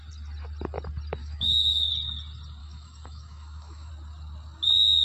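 A coach's whistle blown in two short blasts about three seconds apart, each about half a second of a steady shrill note, signalling the counts of a group abdominal exercise drill.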